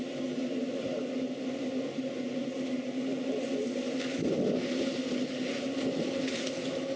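An engine running steadily, a constant low hum of several even tones, with scattered short crackles and scrapes and one brief thump about four and a half seconds in.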